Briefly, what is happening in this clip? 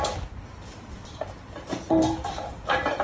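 A French bulldog nosing and shoving its metal food bowl across a wooden floor: repeated bursts of clattering and scraping, with quieter gaps between.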